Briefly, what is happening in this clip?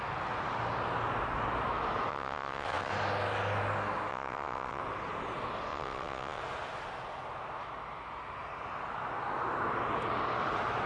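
Light single-engine propeller aircraft on approach and landing: a steady rushing engine drone that swells and fades slowly a couple of times.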